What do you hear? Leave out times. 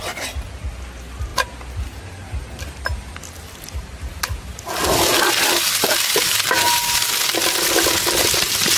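Red chillies and a minced paste sizzling in hot oil in a frying pan, stirred with a spatula that knocks and scrapes against the pan.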